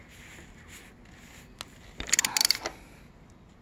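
A ratchet spanner clicking in a quick run of about half a second, a little past halfway, with a single click near the end, while the bolt of a frame-mounted crash bobbin is worked.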